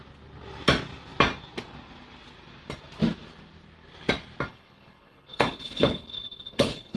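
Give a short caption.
Heavy meat cleaver chopping a whole chicken into pieces on a wooden stump chopping block: sharp, irregular chops, many in quick pairs.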